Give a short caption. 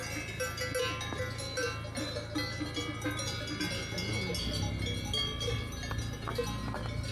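Bells on a herd of grazing cattle clanking irregularly, many short ringing notes at several different pitches, over a steady low hum.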